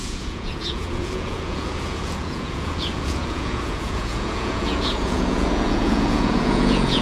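Street traffic: a motor vehicle's engine and tyres rumbling, growing louder over the last few seconds as it comes closer, with a few short high chirps over it.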